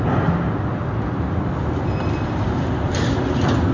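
Elevator arriving and its doors sliding open over a steady low rumble, with a brief faint high chime about two seconds in and a sharp click about three seconds in.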